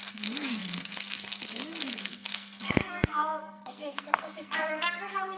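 Clear plastic wrap crinkling and rustling as it is peeled off a small children's painting board, dense over the first half and ending with a couple of sharp clicks. A child's voice is heard at times, more in the second half.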